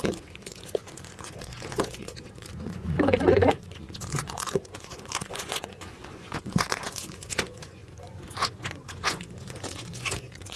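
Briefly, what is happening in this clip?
Plastic chocolate-bar wrappers crinkling and tearing as they are bitten and pulled open with the teeth, mixed with crunching and chewing.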